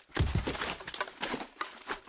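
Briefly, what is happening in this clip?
Crinkling and crackling noises.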